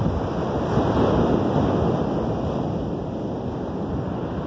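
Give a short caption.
Waves breaking on a sandy Lake Michigan shore.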